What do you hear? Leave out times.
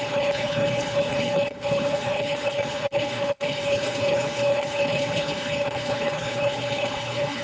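Metal lathe running at a steady speed with a steady gear whine, its tool taking a cut on a tractor shaft collar under power feed toward a carriage stop.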